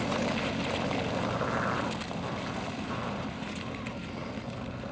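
A pack of speed skaters' blades scraping over rough natural ice, a dense rasping hiss that drops off after about two seconds as the group moves away.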